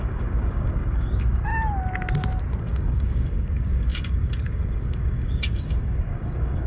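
A cat meows once, briefly, about two seconds in, over a steady low rumble, with a few faint bird chirps.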